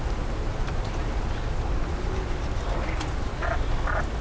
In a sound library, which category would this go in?
Soundscapes > Urban